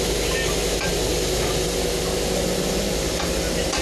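A few sharp wooden knocks, about a second in and twice near the end, as cut timber blocks are handled and stacked, over a steady hiss of outdoor background noise.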